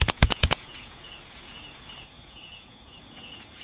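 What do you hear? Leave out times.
A pestle pounds in a mortar, as for papaya salad.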